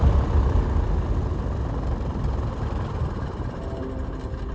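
Piper Super Cub's engine idling: a low rumble that fades away steadily.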